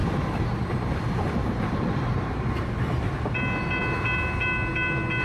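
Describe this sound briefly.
Freight cars rolling past close by, the steel wheels clacking over rail joints.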